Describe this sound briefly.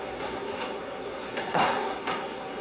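A few sharp clicks and knocks as an electric hand mixer is picked up and handled.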